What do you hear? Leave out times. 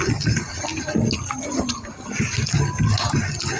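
Two people eating rice and dal with their hands: chewing and wet mouth sounds with irregular small clicks, and rice being mixed by hand on the plates.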